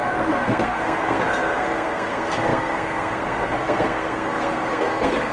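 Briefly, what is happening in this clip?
Odakyu 9000 series electric train running, heard from inside the carriage.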